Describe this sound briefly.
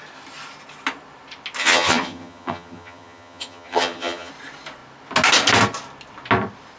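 A cat's claws scratching and paws batting at the front of a computer tower near its DVD drive.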